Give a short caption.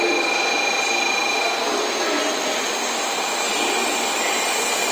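16-car N700 series Shinkansen train pulling slowly into a station platform: a steady rush of running noise with thin, steady high tones, growing a little louder as the cars glide past.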